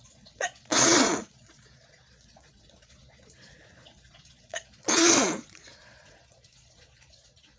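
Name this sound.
sneeze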